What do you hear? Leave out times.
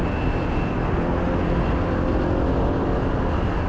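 Motorbike engine running steadily while riding, with road noise and wind on the microphone.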